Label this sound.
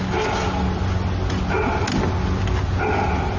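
hose fitting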